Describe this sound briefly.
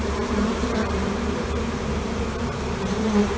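Honey bee colony buzzing steadily, many bees flying around their exposed combs.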